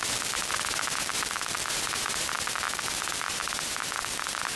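TV static noise: a steady hiss full of fine, dense crackles.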